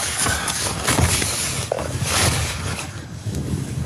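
Nylon tent fabric rustling in several short swishes, with a few soft knocks, as the tent door is pulled back.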